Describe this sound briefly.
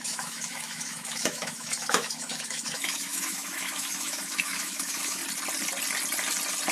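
Toman (giant snakehead) fish steaks deep-frying in hot oil in a wok: a steady sizzle with scattered pops and crackles.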